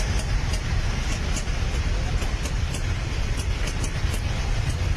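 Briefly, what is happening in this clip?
Steady roadway traffic noise from a jam of cars, vans, motorbikes and auto-rickshaws: a dense, even rumble with no single vehicle standing out.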